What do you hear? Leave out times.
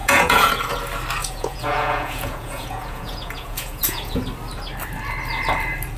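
Metal spoon clinking and scraping in a metal cooking pot, with a few sharp clinks.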